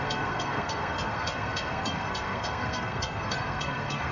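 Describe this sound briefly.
Train horn blowing over the steady noise of a moving train.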